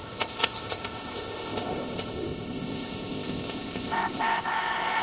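Car horn honking about three and a half seconds in, a short toot followed by a longer one, over a steady rumble of street traffic.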